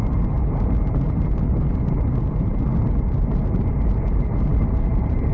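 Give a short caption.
Running noise of a Hokuriku Shinkansen (E7/W7-series) train at speed, heard inside the passenger cabin: a steady, deep rumble with a faint thin whine above it.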